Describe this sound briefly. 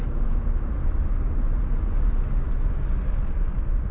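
Inside a moving car: steady engine and tyre rumble with wind noise coming in through an open window.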